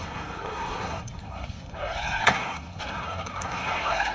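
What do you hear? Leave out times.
Cab door of a JCB 3DX backhoe loader being worked.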